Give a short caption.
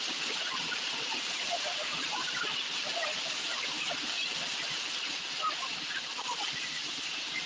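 Kitchen knife cutting a red onion on a wooden chopping board.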